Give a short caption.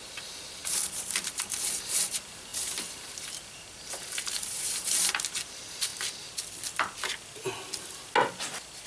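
Small brush dabbing and scrubbing resin into fiberglass cloth on a plywood hull, wetting it out: irregular scratchy rustling and small taps.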